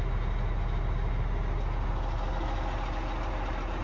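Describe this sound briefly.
1997 Freightliner FLC112 wrecker's diesel engine idling steadily, first heard from inside the cab.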